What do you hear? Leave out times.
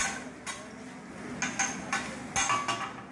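Metal spatula striking and scraping on a hibachi griddle, chopping up an egg.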